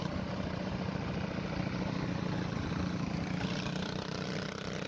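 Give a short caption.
Motorcycle engine running steadily while riding along at speed, with wind noise on the microphone.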